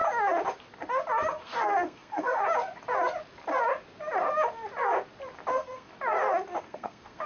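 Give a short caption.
A litter of ten-day-old German Shorthaired Pointer puppies squeaking and whimpering while nursing: a near-continuous chatter of short, high squeaks from several pups at once.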